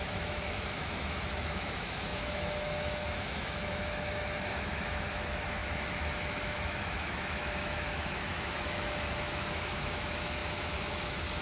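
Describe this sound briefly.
Freight train hauled by an electric locomotive rolling past: a steady rumble and hiss of wheels on rails, with a steady high-pitched hum over it.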